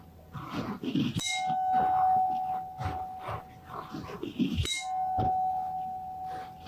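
A pair of tuning forks is struck and rings close to the ear. There are two strikes, about a second in and again about four and a half seconds in, each leaving a clear steady tone that slowly fades.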